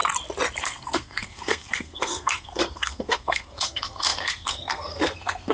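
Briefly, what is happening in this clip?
Close-miked wet chewing and lip-smacking of a mouthful of chicken and raw onion.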